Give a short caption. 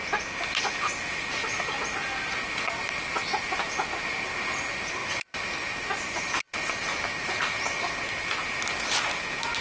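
Outdoor ambience.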